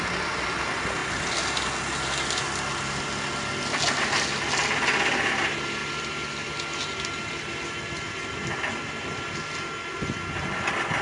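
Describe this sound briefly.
Spantech SRB 52 spiral ring bending machine running, its rollers drawing a steel rod through and bending it into a spiral piling ring.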